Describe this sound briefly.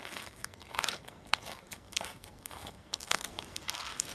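Stiff white homemade slime being squeezed and kneaded by hand, giving irregular crackling and clicking pops. The slime is still hard and not stretchy.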